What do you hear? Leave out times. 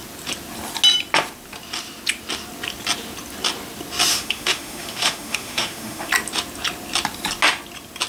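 Close-up eating sounds: chewing and crunching mouthfuls, with a spoon and chopsticks clicking against a glass bowl at irregular moments.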